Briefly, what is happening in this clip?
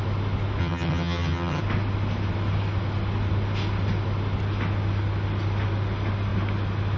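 Steady hiss with a low hum.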